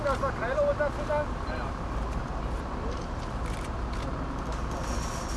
Berlin, Marx-Engels-Forum - intermediate stop
crane moves Engels statue, workers securing the process, journalists taking photos